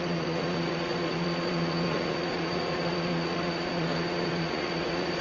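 Steady mechanical hum and hiss of bakery machinery running, with several constant tones over an even rushing noise.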